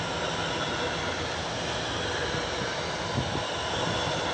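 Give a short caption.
Container freight train's loaded flat wagons rolling past at speed: a steady rumble of wheels on rail with a faint high ringing whine and a few sharp clacks.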